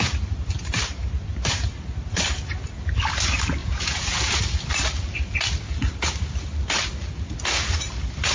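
Dry twigs and branches snapping by hand in a series of sharp, irregular cracks, about one or two a second, with leaves rustling, loudest a little before the middle as brush is pulled aside.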